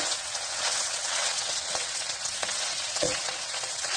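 Cooked rice with tomato paste sizzling in hot oil in a frying pan while it is stirred with a wooden spatula, a steady hiss with a few knocks and scrapes of the spatula against the pan.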